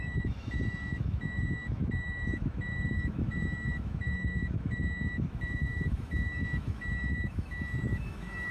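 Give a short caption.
2016 Toyota Harrier's reverse warning beep sounding in the cabin while the car backs into a bay.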